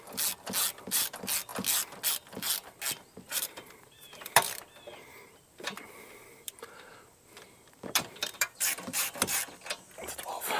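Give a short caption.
Hand-tool work on a diesel engine's EGR tube: a ratchet wrench clicking in quick runs, with scattered knocks of metal parts.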